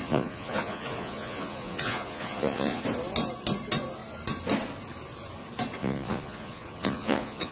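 Chicken karahi frying in a wide steel karahi over an open flame: a steady sizzle, with the metal ladle stirring and scraping and clinking against the pan many times at irregular intervals.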